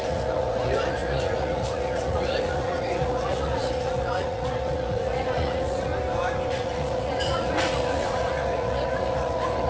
ArtCenter South Florida Studios, South Beach, Miami Beach, FL, USA - The Sunken Hum Broadcast 3 - Listening Gallery at ArtCenter South Florida Studios
As I walked towards the corner of Lincoln Ave and some little alley, I noticed a constant slightly pulsing drone covering the street. It turned out to be "The Listening Gallery" at the ArtCenter South Florida Studios. People just constantly stream by the sounds. The piece playing is "RADIANCE 2 by Armando Rodriguez."
Recorded on a Zoom H4 with a hot pink windsock as my friend stood a few feet away looking very embarrased and trying to pretend she wasn't with me.
Florida, United States of America, 2 January